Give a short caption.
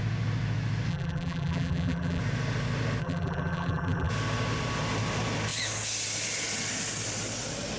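Arriva SA106 diesel railbus pulling away.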